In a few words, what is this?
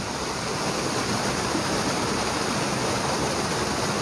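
river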